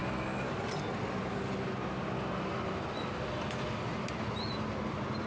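Steady street traffic noise from passing road vehicles, with a low engine hum and a couple of sharp clicks.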